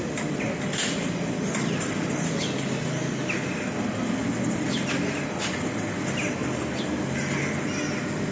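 Outdoor garden ambience: scattered short bird chirps over a steady low hum.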